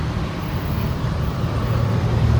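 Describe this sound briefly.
A motor vehicle passing by.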